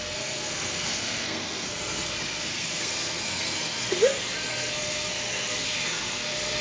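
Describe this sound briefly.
Steady mechanical whirring hum with hiss and a faint steady tone.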